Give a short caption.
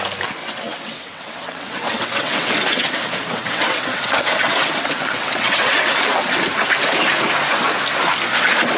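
Off-road vehicle driving over a rocky trail obstacle: engine running under load amid a dense crackling noise, with wind buffeting the microphone.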